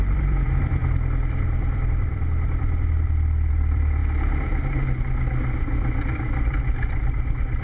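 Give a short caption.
Cessna's piston engine idling while the plane taxis, its propeller turning slowly. The steady engine drone shifts slightly in pitch a few times.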